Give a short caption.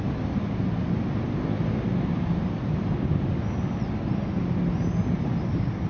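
Steady low rumble of city traffic.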